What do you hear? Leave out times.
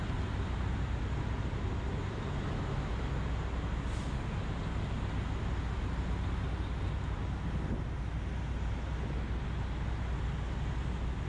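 Steady low drone of idling diesel engines among parked semi-trucks and trailers, with thin steady whines above it.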